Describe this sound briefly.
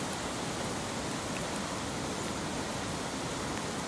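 Steady rushing of river water, an even, unbroken wash of noise.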